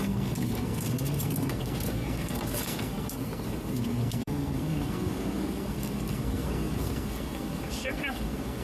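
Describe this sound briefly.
Steady low hum of a motor vehicle engine running, under scattered light clicks and crinkles of plastic take-out containers being handled.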